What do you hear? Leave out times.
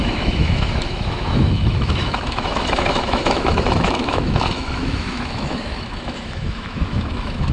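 Mountain bike descending a dirt trail, heard from a handlebar-mounted GoPro: tyres rumbling over the dirt and the bike rattling over bumps, with wind on the microphone.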